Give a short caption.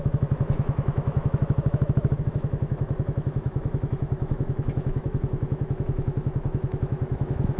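Yamaha Y15ZR's 150 cc single-cylinder four-stroke engine running through a YYPANG aftermarket exhaust. It first chugs along at low revs.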